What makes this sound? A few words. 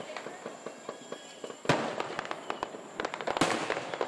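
fireworks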